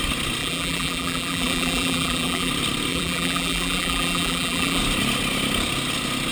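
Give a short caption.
Dirt bike engine running steadily as the bike rides along a rocky off-road trail.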